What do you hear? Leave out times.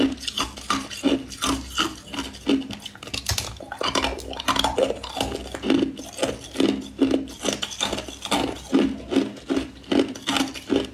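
Hard ice from a clump of frozen-together crushed ice being bitten and chewed.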